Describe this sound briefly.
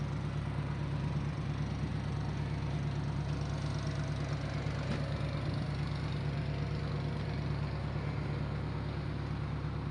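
A houseboat's engine runs with a steady low drone.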